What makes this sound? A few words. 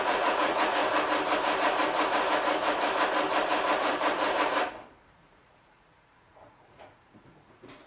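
starter motor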